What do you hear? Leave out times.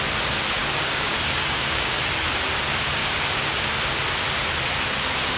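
Steady rushing background noise throughout.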